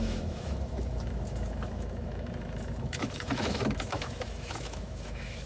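Jangling and clinking of small objects being handled in a car, over a steady low rumble, with a busier patch of clicks and rustles a little past the middle.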